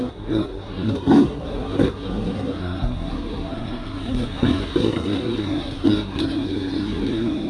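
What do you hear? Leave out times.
Dirt bike engine pulling at low speed, the throttle opening and closing again and again so the engine note keeps rising and falling.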